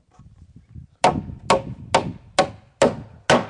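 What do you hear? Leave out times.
Hammer driving a nail into a rough-cut wooden siding board: one blow, a pause.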